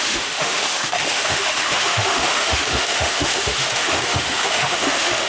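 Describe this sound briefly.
Pool water splashing and churning as two children swim and kick, over the steady spatter of a thin stream of water falling into the pool.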